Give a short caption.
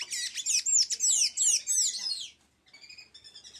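Caged sanhaço (pipira azul, a Thraupis tanager) singing.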